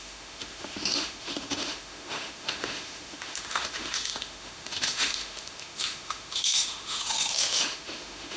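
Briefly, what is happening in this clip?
Close-up crunching and chewing of Lay's potato chips: irregular crisp crunches with short pauses between bites.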